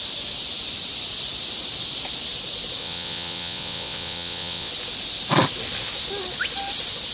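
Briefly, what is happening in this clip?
Outdoor forest ambience.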